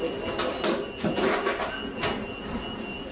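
Fast-food restaurant counter ambience: background voices and kitchen clatter under a steady high-pitched tone. A few sharp knocks and clanks come about one to two seconds in.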